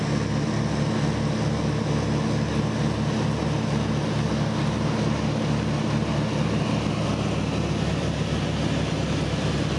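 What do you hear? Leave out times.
Cabin noise of a Britten-Norman BN-2 Islander in flight: its twin piston engines and propellers drone steadily with a beating note that shifts slightly in pitch a few times.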